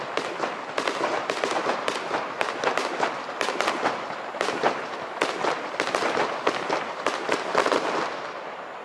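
Aerial fireworks going off in rapid succession: a dense string of bangs and crackles. About seven and a half seconds in, the bursts stop and the sound tails away.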